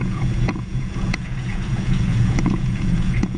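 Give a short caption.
Car driving on a rough gravel road: the engine drones steadily while the tyres crunch over stones and the body picks up frequent small clicks and knocks from the bumpy surface.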